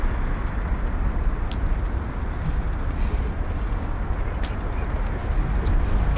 Beermannstr., Alt-Treptow, Berlin - A100 construction site, night ambience
Berlin, Beermannstr., construction site for the A100 Autobahn. The two houses at the edge of the road are still there, but will be demolished soon. In near future, the motorway will go straight through this place.
(Sony PCM D50, Primo EM172)
Berlin, Germany, 2 August 2015, ~00:00